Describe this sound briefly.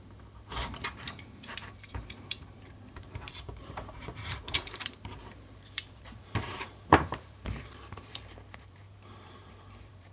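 Snap-off utility knife blade scratching through leather on a cutting mat, in a series of short drawn cutting strokes, with a few sharp clicks and taps from handling the knife and leather later on.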